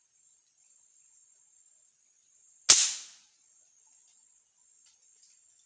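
A single shot from a .22 air rifle (Strella Parco, charged with a foot pump), a sharp crack about three seconds in that dies away within half a second. A faint, steady, high insect drone runs underneath.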